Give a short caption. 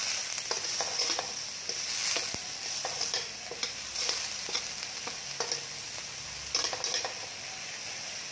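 Chopped onion and garlic sizzling in hot oil in a stainless steel pan, sautéing until fragrant and wilted, while a slotted metal spatula scrapes and clicks against the pan at irregular intervals as they are stirred.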